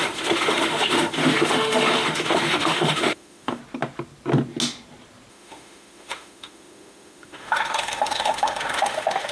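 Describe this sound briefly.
Water poured into a Dometic Go hydration jug.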